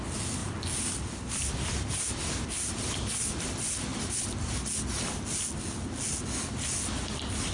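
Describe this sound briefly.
Small foam roller being worked back and forth over plywood, spreading wet epoxy, with a soft swishing rub on each stroke.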